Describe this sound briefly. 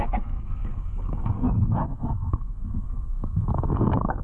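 Muffled underwater rumble of water moving against a submerged camera housing, with louder gurgling, sloshing swells several times.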